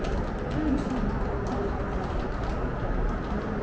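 Shop background noise: a steady hum of room noise with faint, indistinct voices and a few light clicks.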